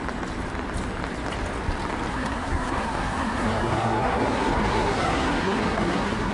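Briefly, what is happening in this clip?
Cars passing on a wet road.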